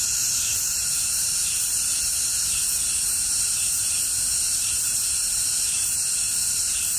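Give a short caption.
A steady, high-pitched insect chorus with several layered bands of shrill buzzing, going on without a break.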